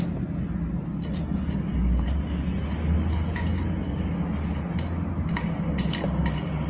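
Scattered light clicks and taps as a kitten bats a plastic drinking straw across a tiled floor, over a low steady rumble.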